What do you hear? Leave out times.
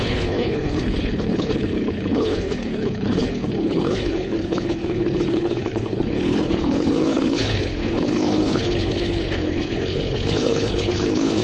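Dirt bike engine running under load on a rough trail.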